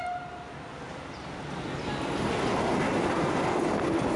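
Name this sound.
rail maintenance vehicle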